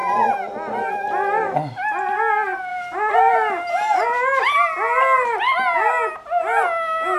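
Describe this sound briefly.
Newborn Doberman puppies crying: a rapid run of high-pitched squealing cries, each rising and falling in pitch, one after another almost without pause.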